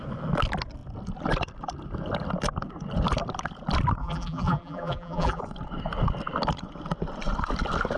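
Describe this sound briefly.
Lagoon water sloshing and splashing right at the microphone, which sits at the water surface, with many irregular splashes.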